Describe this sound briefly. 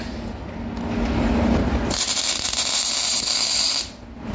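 Metal-core wire welding.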